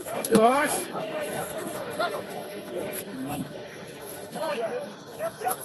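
Voices shouting and calling out on a rugby field during a scrum, mostly faint, with one louder "hey" about half a second in.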